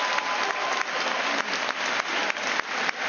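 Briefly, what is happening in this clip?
A large audience applauding, a dense, steady clatter of many hands clapping.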